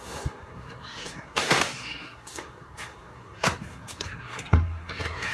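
Scattered knocks and thumps with faint rustling, including one heavy low thud about four and a half seconds in. Near the end comes a short rising squeak.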